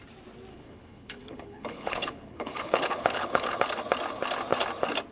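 Domestic sewing machine stitching free-motion, couching silk ribbon down with monofilament thread. After a couple of seconds of light handling clicks, it runs a quick burst of stitches at about five or six a second and stops just before the end.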